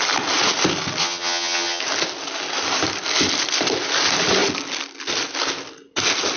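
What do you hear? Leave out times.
Plastic wrapping crinkling as a new pair of shoes is handled and lifted out of a cardboard shoebox.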